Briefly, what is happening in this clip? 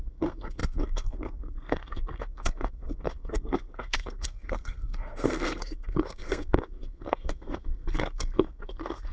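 Close-miked chewing of crunchy food, a dense run of short crisp crackles from the mouth, with a few longer, louder bursts of noise.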